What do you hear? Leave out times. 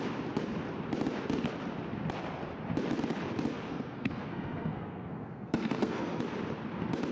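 Professional fireworks display in a continuous barrage: shells launching and bursting overhead in rapid, overlapping bangs with no pause.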